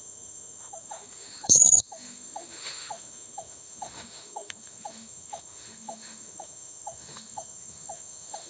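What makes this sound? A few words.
parrot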